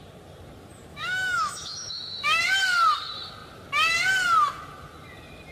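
Peafowl calling: three loud, meow-like calls about a second and a half apart, each rising and then falling in pitch.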